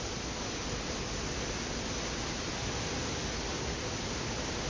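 Steady loud rumble and hiss of a SEPTA Silverliner electric commuter train moving on the tracks close by.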